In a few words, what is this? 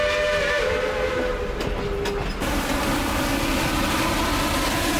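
steam locomotive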